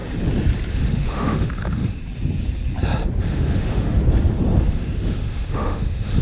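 Mountain bike riding fast down a dirt trail: tyres rolling on dirt and the bike rattling, under a steady wind rumble on the camera microphone, with a few short clatters.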